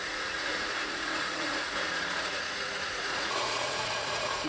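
Reciprocating saw cutting through a metal exhaust pipe, a steady harsh buzz of blade on metal that stops near the end. The cut frees the stock exhaust valve so it can be moved onto the aftermarket exhaust.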